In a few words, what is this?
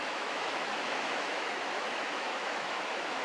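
rushing noise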